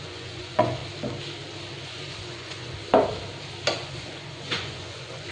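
A spatula stirring diced bottle gourd in water in a nonstick kadai, scraping the pan about half a dozen times, over a steady sizzle.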